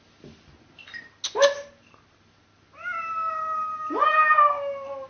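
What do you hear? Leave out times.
Black-and-white tuxedo cat meowing.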